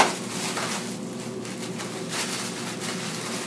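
Wrapping paper crinkling and rustling in a few short bursts as a Scottish terrier tears at a wrapped present, over a faint steady hum.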